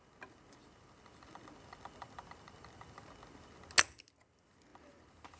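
A spring-loaded solder sucker (desoldering pump) snaps once, sharply, about four seconds in: its plunger releases to pull molten solder off the joint. Before it there are faint small ticks and crackle.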